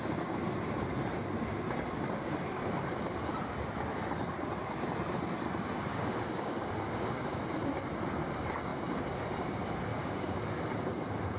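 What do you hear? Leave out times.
Freight wagons loaded with steel coils and shipping containers rolling past at speed: the steady, loud noise of steel wheels running on the rails.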